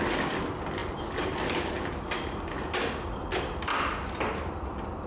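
Outdoor urban ambience: a steady hum of distant traffic under a run of short, sharp knocks and clatters, the loudest about four seconds in, with a few faint bird chirps.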